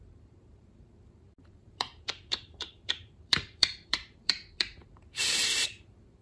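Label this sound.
budgerigar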